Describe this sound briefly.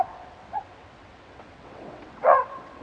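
Beagle hounds baying on a rabbit's trail.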